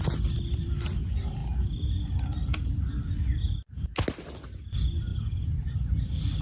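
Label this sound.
pipe launcher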